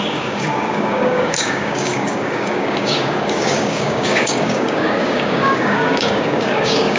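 Close-miked eating sounds: wet chewing, lip smacks and sucking as chicken curry is eaten by hand off the bone, a scatter of short sharp clicks over a steady hiss.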